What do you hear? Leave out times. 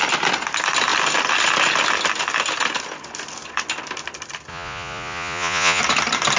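Large batches of glass marbles and small balls rolling and clattering down a perforated-board slope, a dense rattle of clicks that comes in several waves with quieter gaps between them.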